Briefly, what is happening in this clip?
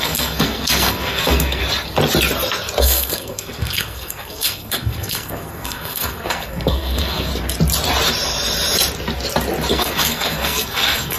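Two people eating rice and curry with their hands: chewing and mouth noises, with fingers scraping and gathering rice on metal plates, making irregular small clicks.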